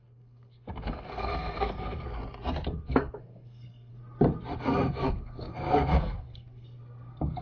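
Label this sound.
wood carving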